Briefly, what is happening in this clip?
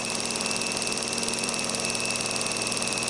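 Kromrey converter armatures spinning, a steady machine whine made of several held tones, the brightest of them high-pitched.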